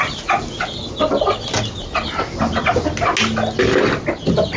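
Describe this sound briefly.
Domestic hens clucking continuously while feeding on an earth floor, with frequent short taps.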